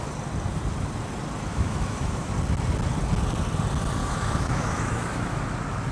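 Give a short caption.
Boda boda motorcycle taxi riding along a city street, heard from on board: a steady engine and road rumble.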